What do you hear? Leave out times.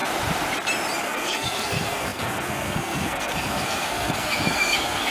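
Sea waves and surf washing steadily.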